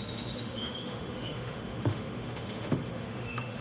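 Outdoor ambience: birds giving short, high chirps over a steady background hum, with two light knocks near the middle.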